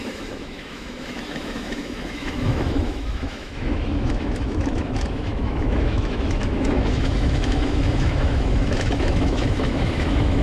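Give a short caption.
A Polygon Siskiu N7 full-suspension mountain bike rolling fast down dirt singletrack: knobby tyres running on the dirt and the bike's chain and frame rattling over bumps, with heavy wind rumble on the microphone.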